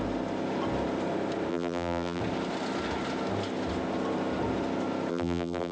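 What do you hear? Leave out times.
Wood chipper's engine running steadily under load while leafy branches are fed in and chewed up, with irregular low thumps and crackling as the wood is chipped.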